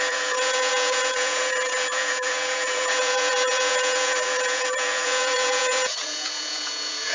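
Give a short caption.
Belt grinder running steadily while a steel wakizashi blade is ground against the belt.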